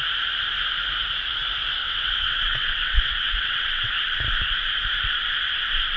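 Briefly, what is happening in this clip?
A dense chorus of many frogs calling at once from rice paddies, their overlapping calls merging into a steady, unbroken high-pitched drone.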